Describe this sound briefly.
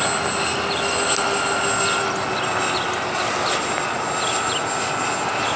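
Distant RC model B-26 bomber's motors droning faintly overhead as a thin, steady whine that sinks slightly in pitch.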